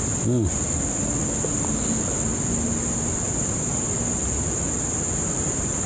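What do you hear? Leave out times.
Insects, crickets by their sound, chirring in a steady high-pitched chorus over the swamp.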